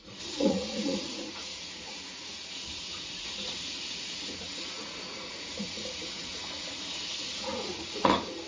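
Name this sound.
water tap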